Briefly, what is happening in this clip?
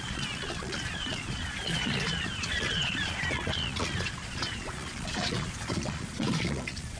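Harbour ambience: many small birds chirping in quick squiggly calls.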